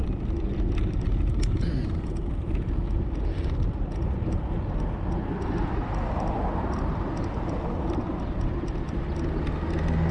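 Wind rushing over the microphone and tyre and road noise from riding a bicycle along a city street, with car traffic going by. Light clicks and rattles come through now and then.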